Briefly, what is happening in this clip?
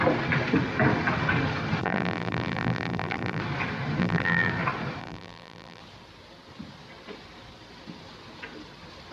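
Footsteps on stone as two men walk, heard as irregular knocks over the steady hiss of an old optical film soundtrack.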